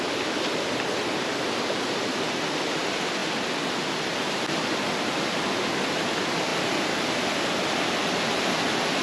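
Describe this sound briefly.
Mountain stream rushing and cascading over boulders, a steady water noise that grows gradually louder as it comes closer.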